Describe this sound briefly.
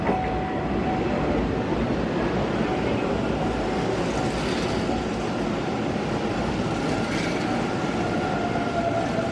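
Hanshin 1000-series electric train pulling into the platform and slowing to a stop. Its wheels rumble and clack over the rails, and the motor whine falls in pitch as it brakes.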